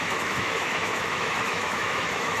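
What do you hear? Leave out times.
ICF passenger coaches rushing past at speed close by: a loud, steady roar of steel wheels on the rails with clatter over the rail joints.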